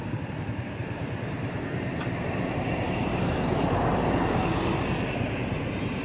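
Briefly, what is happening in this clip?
Motor engine noise from a passing vehicle.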